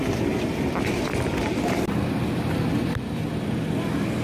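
Large airport terminal hall ambience: a steady rumble of air handling and background activity, with a few sharp clicks and knocks. A low steady hum sets in about halfway through.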